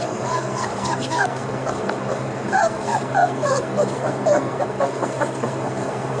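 Bernese Mountain Dog puppies, five to six weeks old, whimpering: many short, high whines, several a second, that die down after about five seconds.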